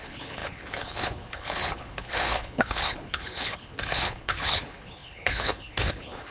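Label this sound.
scraper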